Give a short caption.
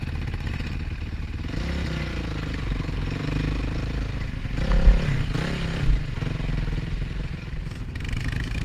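Dirt bike engine heard from on board the bike, running and revving up and down as it rides over rough ground, with the bike clattering over bumps.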